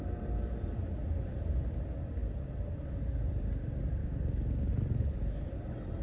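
Slow city traffic: a steady low rumble of idling and creeping car and motorcycle engines, with motorcycles pulling past close by and a slight swell about five seconds in.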